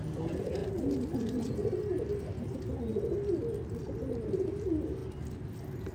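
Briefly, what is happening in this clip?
Several domestic pigeons cooing together, their wavering coos overlapping into a near-continuous warble.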